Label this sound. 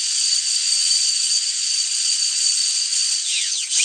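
router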